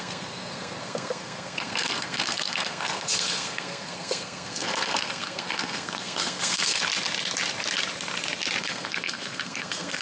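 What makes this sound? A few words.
plastic bag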